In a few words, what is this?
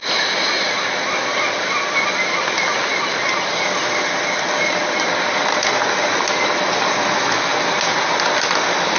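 model train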